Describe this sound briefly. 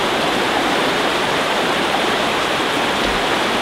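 Shallow rocky creek running over rapids: a steady rush of water.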